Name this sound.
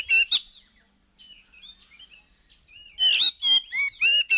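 magpie-robin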